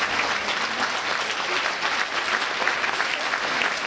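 Large audience in grandstands applauding steadily, a dense patter of many hands clapping.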